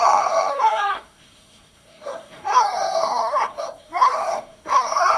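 Amazon parrot imitating a child's crying: several wailing, sobbing cries with short breaks between them. Each cry opens with a rising note and is then held for up to about a second.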